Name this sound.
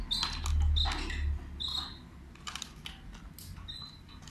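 canary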